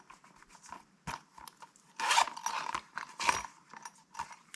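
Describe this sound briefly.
Slime being worked by hand: a string of irregular sticky clicks and crackles.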